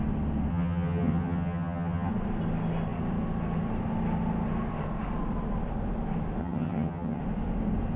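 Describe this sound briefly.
City bus engine and road noise heard from inside the cab while driving: a steady low drone whose pitch steps up and down a few times as engine speed changes.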